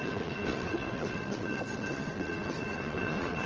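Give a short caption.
Double-stack container well cars of a freight train rolling past at steady speed: a continuous rumble with wheels clattering over the rail. Two steady high tones sound over it throughout.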